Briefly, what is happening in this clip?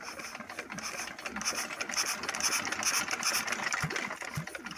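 Small old diesel engine running steadily with a fast, even mechanical clatter.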